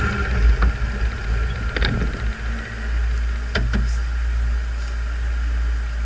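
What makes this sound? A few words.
truck engine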